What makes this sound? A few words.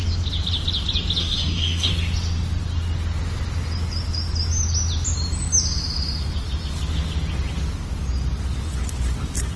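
dog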